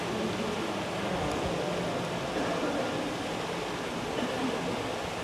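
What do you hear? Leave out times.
Steady, unbroken rushing noise.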